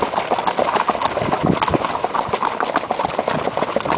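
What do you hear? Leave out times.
Horses' hooves beating quickly and steadily on a gravel track as several horses move together at a gait.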